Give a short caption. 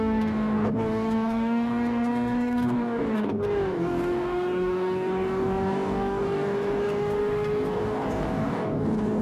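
Tuned Alfa Romeo GT engine running under load as the car is driven, its pitch rising and falling with the throttle and dipping quickly at gear changes.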